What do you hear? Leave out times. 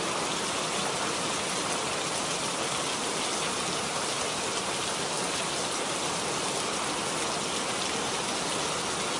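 Steady rain falling, a dense even patter that holds without lulls or changes.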